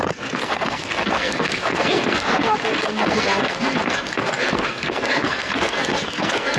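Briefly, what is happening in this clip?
A runner's footsteps on a wet gravel and dirt trail: quick, steady strides, with voices mixed in.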